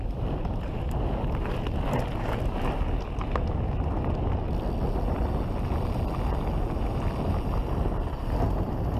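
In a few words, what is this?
bicycle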